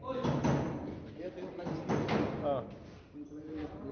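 Men's voices talking indistinctly in a large, echoing space, with a couple of sharp knocks and thuds, one about half a second in and one about two seconds in.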